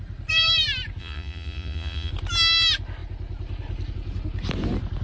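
A deer fawn bleating in distress as it is held: three high cries, each falling in pitch, near the start, about half a second in and about two and a half seconds in. An engine idles steadily underneath, with a brief rustle about four and a half seconds in.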